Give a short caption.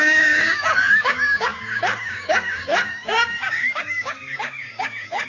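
Laughter.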